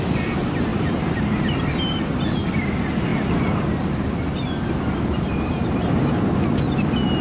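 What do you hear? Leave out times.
Outdoor ambience: a steady low rumble with scattered small bird chirps.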